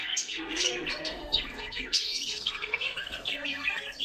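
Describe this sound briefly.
Canaries chirping and singing over one another in a dense, continuous chorus of short high calls and trills.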